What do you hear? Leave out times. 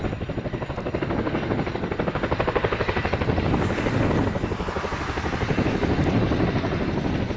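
Boeing CH-47 Chinook tandem-rotor helicopter flying close overhead with a sling load, its two rotors beating and its turbines running, loud and steady.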